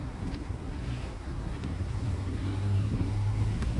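Low hum of a motor vehicle's engine, growing louder in the second half, with a few faint clicks.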